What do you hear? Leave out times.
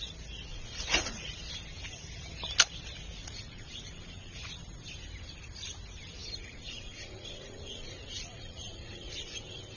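Steady high-pitched chorus of insects, with a few sharp clicks and knocks scattered through it.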